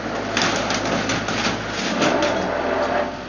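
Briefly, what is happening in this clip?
Backhoe loader's engine running as its front bucket shoves into a sheet-metal canopy.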